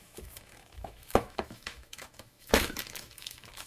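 Paper pages of a book being handled and turned: crinkling rustles, with two louder page flips, one a little over a second in and one near three seconds.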